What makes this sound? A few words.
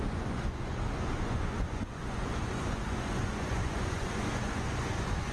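traffic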